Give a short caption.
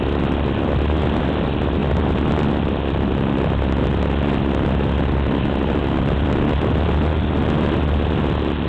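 Wind rushing over a radio-controlled glider and its onboard camera in flight.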